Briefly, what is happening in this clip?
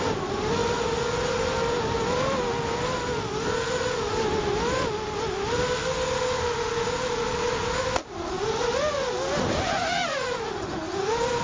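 Mini FPV racing quadcopter's four Cobra 2204 2300kv brushless motors driving 5045 tri-blade props, a steady whine that rises and falls in pitch as the throttle is worked.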